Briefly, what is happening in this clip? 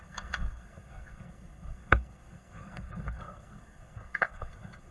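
Scattered airsoft gunshots: sharp, irregular clicks and snaps, some single and some in quick pairs.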